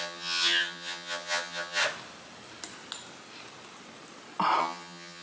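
Soft breaths and mouth noises of someone blowing on and tasting a spoonful of hot stew. Two faint clicks come about halfway through, and a brief vocal sound a little before the end.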